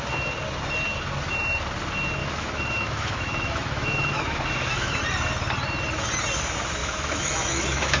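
A vehicle's reversing alarm gives a steady run of evenly spaced high beeps over a low engine hum. The beeps stop about six and a half seconds in, and the engine hum fades soon after.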